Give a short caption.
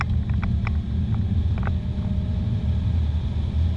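Steady low rumble of a car driving on a paved road, heard from inside the cabin: engine and tyre noise.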